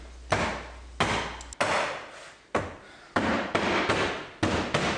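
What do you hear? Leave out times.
Hands thumping the plastic door trim panel of a 2004 Chrysler Sebring to seat its retaining clips into the door: about nine sharp knocks at irregular intervals.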